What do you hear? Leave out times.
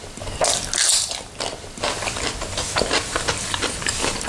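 Close-miked mouth sounds of a man eating curried fish head and rice with his fingers: wet chewing, lip smacks and short clicks throughout.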